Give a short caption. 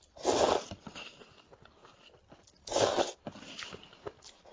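A person slurping instant rice noodles and spicy broth from a paper cup.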